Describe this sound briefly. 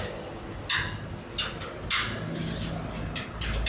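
Cordless power drill/driver run in short bursts, about a dozen trigger pulls, unfastening the bolts of a steel motorcycle shipping crate, over a low steady rumble.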